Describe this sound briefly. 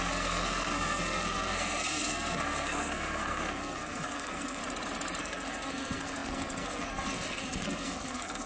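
Türk Fiat 70-56 tractor's diesel engine running steadily as it pulls a rear disc mower through dry grass.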